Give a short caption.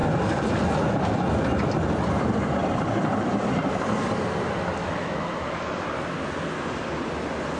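A street tram passing close by, its wheels running on the rails. The noise swells as it draws level and fades as it moves away.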